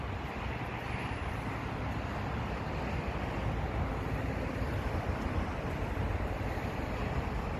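Wind buffeting a phone's microphone: a steady rushing noise with a gusty, fluttering low rumble.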